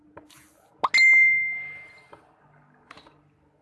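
Two sharp knocks about a tenth of a second apart, the second the loudest and ringing on with a clear single tone that fades over about a second: a cricket ball striking hard in a practice net.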